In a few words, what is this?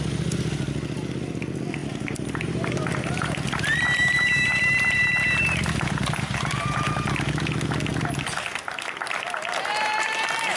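motorcycle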